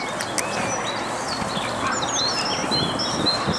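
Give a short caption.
Small birds chirping and singing throughout, many short high calls over a steady outdoor background.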